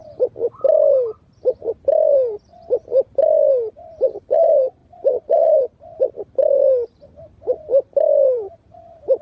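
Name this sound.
dove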